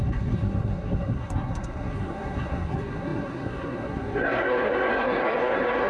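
Diesel freight locomotive's air horn sounding one long blast of a little over two seconds, starting about four seconds in, over a low rumble.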